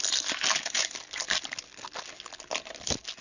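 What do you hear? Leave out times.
Foil wrappers of Topps WWE trading-card packs being torn open and crumpled by hand: irregular crinkling and crackling with a few sharper tears.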